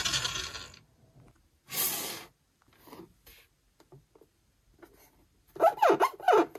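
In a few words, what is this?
RC car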